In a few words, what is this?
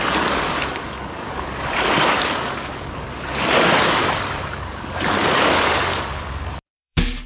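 waves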